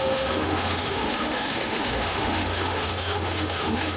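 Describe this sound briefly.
Steel spoon stirring and scraping ground onion-tomato masala paste as it fries in oil in an aluminium pot, in repeated scraping strokes over the sizzle of the paste.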